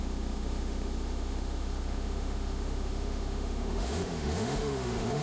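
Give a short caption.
Porsche 911 Carrera T's twin-turbo flat-six idling and free-revved several times while parked, each rev climbing and falling back to idle. The sports exhaust valves are closed (normal mode), so this is its quieter exhaust note.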